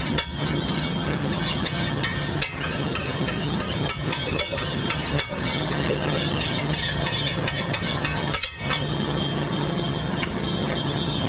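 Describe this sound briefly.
Metal spatula scraping and clanking on a large iron tawa griddle, with irregular sharp knocks, over the steady sizzle of a watery egg gravy cooking on the hot plate.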